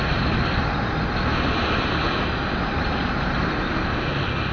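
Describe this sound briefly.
Steady wind and road noise from a moving vehicle.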